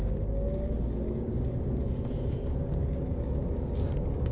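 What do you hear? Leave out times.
Road noise from a vehicle driving through city traffic: a steady low rumble with an engine note that rises and falls, and a few sharp clicks.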